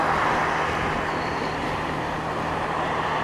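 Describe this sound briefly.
Motorcycle riding at steady motorway speed, heard through a microphone inside the rider's helmet: constant wind and road rush over a steady engine hum.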